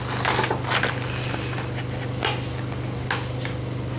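Hands working at a clear plastic figure tray while pulling off packing tape: a few light, sharp clicks of plastic and a brief faint rustle, over a steady low hum.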